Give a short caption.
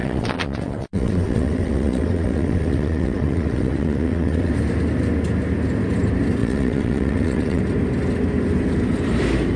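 Engine and road noise of a moving ambulance, heard from inside the cab.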